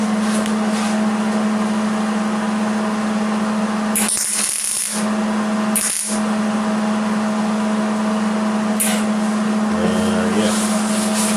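Welding gun laying plug welds through the drilled holes of a patch on a sheet-steel truck door: about a second of welding arc, then a shorter one about a second later, over a steady hum. A few short ticks follow near the end.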